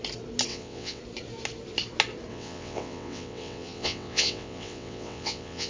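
A metal fork stirring a wet chopped-vegetable salad in a bowl, clicking and scraping against the bowl in quick, irregular taps.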